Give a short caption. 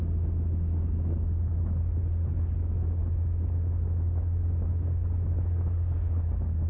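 Motorbike engine running steadily at cruising speed, with rumble from wind and road, heard from the moving bike itself.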